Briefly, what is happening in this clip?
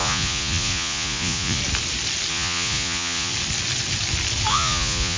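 Splash-pad water jets spraying steadily.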